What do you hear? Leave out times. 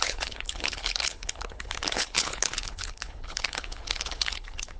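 Close-miked biting and chewing of a frozen ice cream bar, with crisp crunches.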